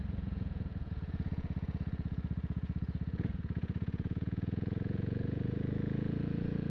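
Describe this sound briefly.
CCM Spitfire's single-cylinder motorcycle engine running under way.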